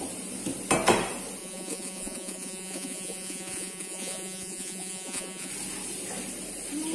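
A knife knocks against a plastic cutting board about half a second in. Then a kitchen tap runs steadily into the sink while raw chicken is rinsed under it, with another knock near the end.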